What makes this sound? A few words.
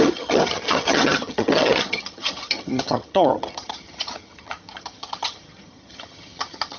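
packaging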